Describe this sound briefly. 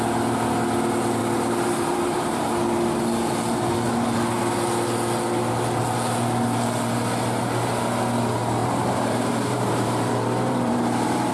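Old Mercedes-Benz tow truck's diesel engine running steadily under load while towing a heavy truck uphill, mixed with passing car traffic.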